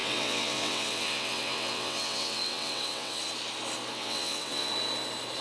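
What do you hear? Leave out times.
Portable jobsite table saw cutting a long wooden board as it is fed through, the motor's steady hum and whine under the blade's continuous sawing noise.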